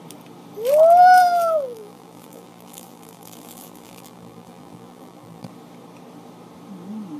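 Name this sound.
candy wrapper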